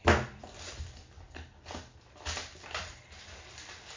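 Trading-card packaging being handled and torn open by gloved hands: crinkling and ripping of foil pack wrappers and cardboard. One sharp rip about a third of a second in is the loudest, followed by several shorter crinkles.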